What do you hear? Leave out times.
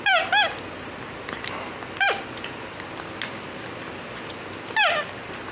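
Capuchin monkey giving six short, high-pitched chirping calls, mostly in quick pairs, as it feeds from a juice pouch.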